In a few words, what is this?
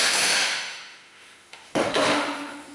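impact wrench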